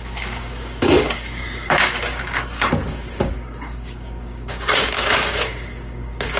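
Plastic sugar canister being opened, with several sharp clicks and knocks of its lid, then a measuring cup scooping and scraping through granulated sugar in two gritty bursts in the second half.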